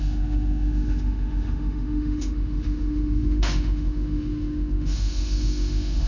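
Inside a GWR Class 800 train: a steady low rumble and hum. About four and a half seconds in, a loud hiss of escaping air sets in and keeps going, with a short low thump near the end.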